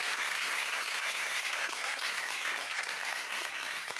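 Audience applause in a school auditorium: dense, steady clapping from many hands that dies down near the end.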